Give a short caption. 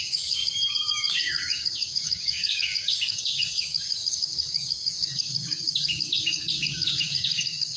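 A high, steady insect buzz that pulses rapidly and evenly, with many birds chirping and calling over it throughout.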